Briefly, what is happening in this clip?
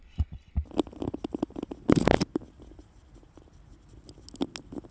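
Hand pruning saw cutting into a dead, dry pine limb with back-and-forth rasping strokes.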